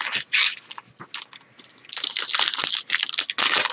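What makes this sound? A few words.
card pack wrapper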